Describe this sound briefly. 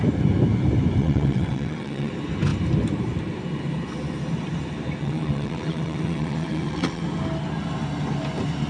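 Kobelco SK200 hydraulic excavator digging a ditch.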